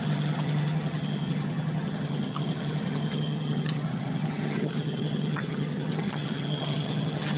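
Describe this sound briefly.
Exhaust of a Honda Civic hatchback with a B20 VTEC engine swap, idling with a steady low note.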